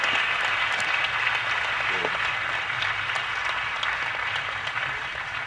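Audience applause, faint and steady, slowly dying away toward the end.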